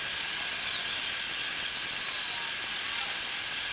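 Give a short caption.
Milling machine with a large face-milling cutter surfacing a flat metal plate.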